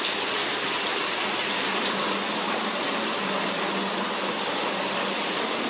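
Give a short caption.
Steady rush of running water in a fish-rearing tank, an even hiss with no breaks.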